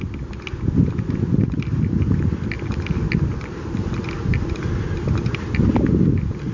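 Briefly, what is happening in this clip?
Footsteps of a person walking while holding the camera, over a constant uneven low rumbling on the microphone.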